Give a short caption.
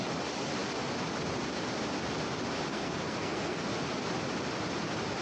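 Steady rush of a large waterfall and the rapids below it in heavy, muddy flow.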